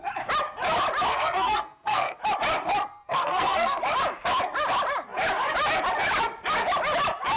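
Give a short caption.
Many kennelled dogs barking and yipping at once, the barks overlapping without a pause and very loud.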